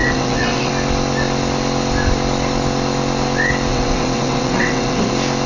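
Compressor nebulizer running: a steady motor hum made of several even tones as it pumps air through the medicine cup to make the mist. Brief high chirps sound now and then over it.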